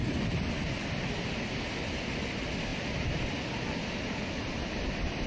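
Steady rush of river water pouring over the crest of an anicut, a low weir across the river.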